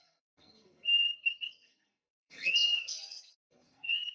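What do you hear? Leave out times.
Sooty-headed bulbul singing: short clear whistled notes, each with a quick hooked pitch, alternating with louder harsh phrases.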